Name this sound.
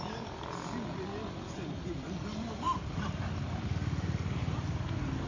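street traffic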